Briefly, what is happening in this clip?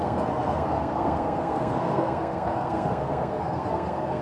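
Steady road and engine noise inside a moving coach bus: an even low rumble, with a couple of brief bumps.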